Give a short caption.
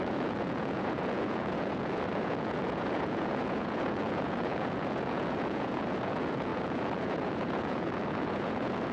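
Steady, loud rush of engine and propeller noise mixed with wind buffeting the microphone, from a Mooney M20C single-engine light aircraft in flight at about 115 mph. It holds even throughout, with no changes in power.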